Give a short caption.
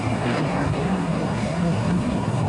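Steady restaurant background noise: a continuous rushing hiss over a low rumble, with faint voices in it.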